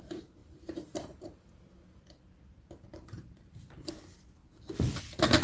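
Small plastic clicks and taps as the internal parts of a SteelSeries Rival 3 computer mouse are fitted back into place by hand, with a louder burst of clattering handling near the end.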